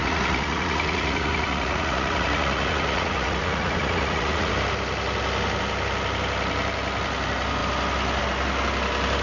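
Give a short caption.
Atlas Copco QAS 150 diesel generator set running steadily at constant speed, a deep even hum with engine clatter.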